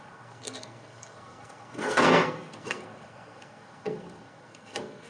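Metal parts of an electric PTO clutch being handled and fitted together: a few light clinks and taps, with one louder, longer metal clunk about two seconds in, then a few more single knocks.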